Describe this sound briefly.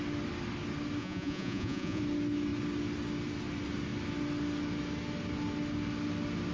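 Automatic cardboard baler machinery running with a steady, even hum, with no pauses or strokes.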